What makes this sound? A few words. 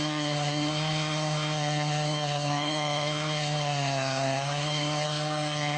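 chainsaw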